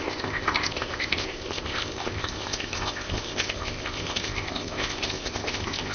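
Egusi soup simmering in a pot on a gas stove, bubbling with many small irregular pops over a steady low hiss.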